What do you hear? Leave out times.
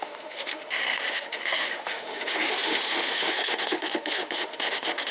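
Wooden stir stick scraping and rubbing around the inside of a small paper cup, stirring thick washable paint mixed with Floetrol.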